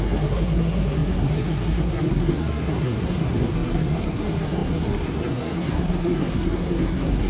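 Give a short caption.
Scania N230UD double-decker bus's five-cylinder diesel engine running steadily, heard from inside on the upper deck as a low drone. The engine note shifts a few times, with road noise and faint interior rattles throughout.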